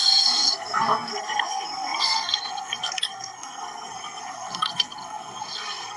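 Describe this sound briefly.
Indistinct talking, with no words clear enough to make out.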